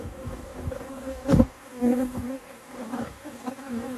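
Honeybees of an opened colony buzzing in a steady, even hum, with a single sharp knock about one and a half seconds in.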